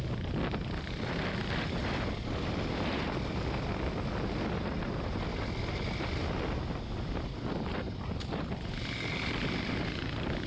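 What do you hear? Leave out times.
Dirt bike engine running under way on a helmet-mounted camera, mixed with heavy wind buffeting on the microphone; a steady, unbroken noise.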